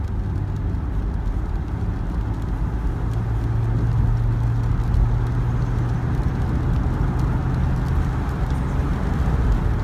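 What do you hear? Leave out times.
Steady car-interior driving noise.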